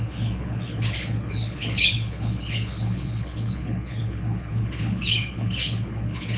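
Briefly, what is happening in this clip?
Parrots squawking.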